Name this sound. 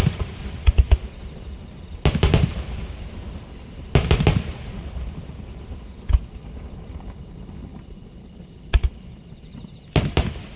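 fireworks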